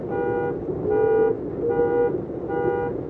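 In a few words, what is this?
hail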